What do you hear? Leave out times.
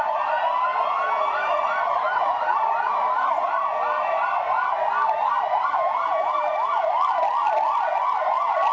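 Several police car sirens sounding at once, some in a fast yelp and others in a slow rising-and-falling wail.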